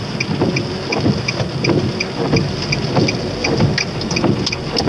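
A car's turn-signal indicator ticking steadily, about three ticks a second, inside the cabin over engine and road noise. A few sharper clicks join in near the end.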